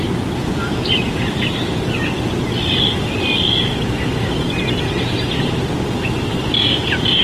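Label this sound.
bird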